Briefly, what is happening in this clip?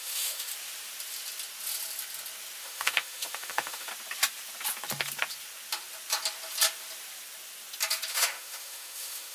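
Hand tools and bolts clinking and tapping on metal while the steering rack's mounting bolts are refitted.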